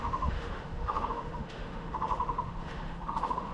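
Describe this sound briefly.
Wind and road rumble on a handlebar-mounted GoPro as a road bike climbs.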